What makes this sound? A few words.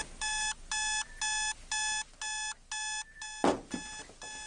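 phone alarm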